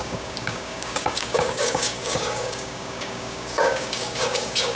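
Chef's knife cutting raw boneless chicken thighs into cubes on a plastic cutting board, the blade tapping the board in irregular knocks, the loudest nearly four seconds in.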